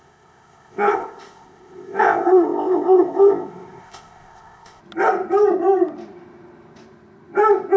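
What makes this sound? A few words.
dog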